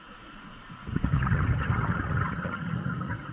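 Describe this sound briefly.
A scuba diver breathing through a regulator underwater.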